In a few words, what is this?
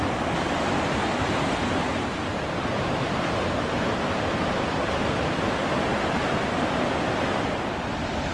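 river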